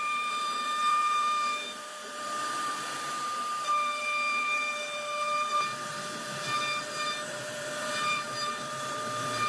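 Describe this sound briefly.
CNC router spindle whining at a steady high pitch while its bit carves a relief pattern into a wooden panel, the cutting noise rising and falling as the bit moves through the wood.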